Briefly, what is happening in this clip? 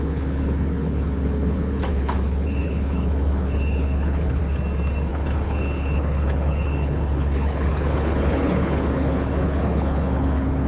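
Kubota SVL90-2 compact track loader's diesel engine running steadily.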